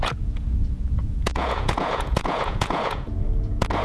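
A string of rapid 9mm pistol shots, roughly two a second, each a sharp crack with a short ring after it, fired after a draw from the holster.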